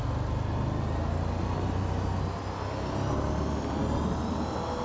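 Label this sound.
ATV engine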